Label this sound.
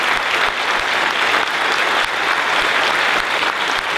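applause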